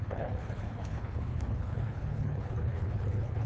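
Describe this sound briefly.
Low, steady rumble of road traffic.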